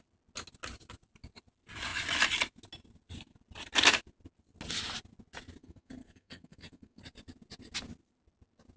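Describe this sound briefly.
Sheets of drawing paper rustling as they are handled and shuffled, in several short bursts with quiet gaps between.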